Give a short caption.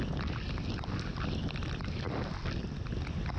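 Car driving on a wet road: a steady rumble of tyres and wind noise, with many small clicks throughout.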